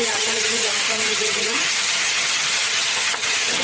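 Small pabda fish and vegetables frying in hot oil in a karai (wok), with a steady loud sizzle.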